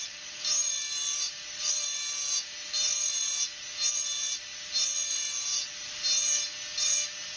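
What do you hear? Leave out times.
Rotary engraving handpiece running with a steady whine while its small ball burr grinds wet glass under a water drip.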